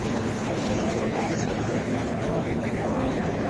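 Steady rumble of city street traffic, with indistinct voices in the background.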